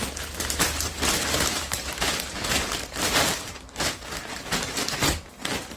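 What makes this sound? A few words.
diaper packet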